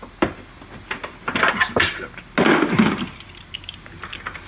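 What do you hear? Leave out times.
Irregular clicks, taps and rattles of a Porsche Boxster 986 headlight assembly and its fittings being handled and tightened down into the fender.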